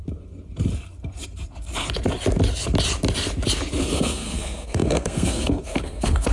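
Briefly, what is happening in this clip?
Cat scratching and scraping at the cut edge of a hole in a cardboard box.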